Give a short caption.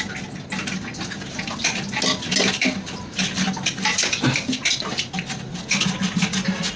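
Plastic clicks and knocks as flush-valve and float parts are handled and fitted inside a ceramic toilet cistern, scattered irregularly with a few louder knocks.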